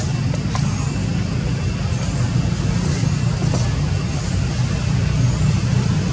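Steady low rumble of a vehicle engine, with faint high chirps now and then.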